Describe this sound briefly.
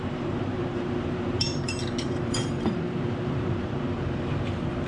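Wrench clinking on a nut welded onto a broken bolt as it is turned out: a few sharp metal clicks.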